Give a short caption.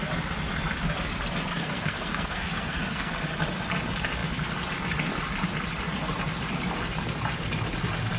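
Steady rushing noise, like running water, with scattered faint ticks and a low rumble underneath.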